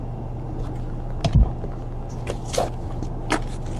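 Trading cards being handled on a table: light clicks and rustles of card stock as cards are moved and flipped, with one soft thump about one and a half seconds in.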